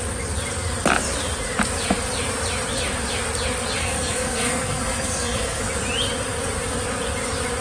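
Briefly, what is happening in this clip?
Honeybees humming steadily around an opened hive, the colony stirred up by the inspection.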